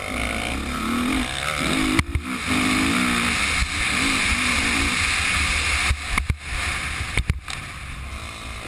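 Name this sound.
motorcycle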